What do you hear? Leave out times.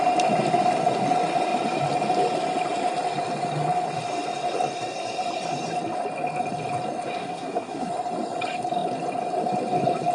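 Underwater sound picked up through a camera housing: scuba divers' regulator bubbles and rushing water noise, over a steady hum.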